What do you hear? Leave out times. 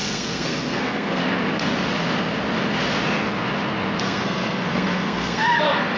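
Open-air ambience of a football training session.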